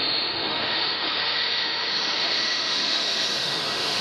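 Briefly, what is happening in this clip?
Boeing 747-400 on low final approach passing directly overhead.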